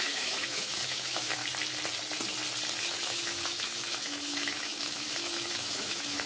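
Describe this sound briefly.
Fish pieces sizzling steadily as they shallow-fry in hot oil in a kadai. A metal spatula turning them now and then clicks and scrapes against the pan.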